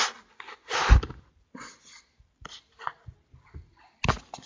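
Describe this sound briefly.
A small dog huffing and snuffling right against the microphone: several short bursts of breath.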